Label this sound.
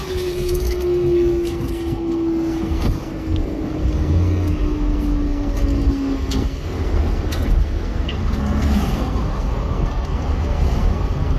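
car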